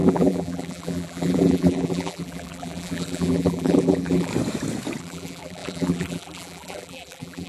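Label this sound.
water splashing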